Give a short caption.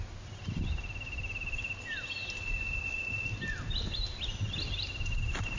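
Grassland ambience of insects and birds: a steady high-pitched insect buzz, a long rapid trill held at one pitch, and birds giving short repeated chirps and downward-slurred notes.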